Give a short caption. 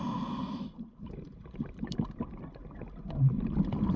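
Scuba diver breathing through a regulator underwater.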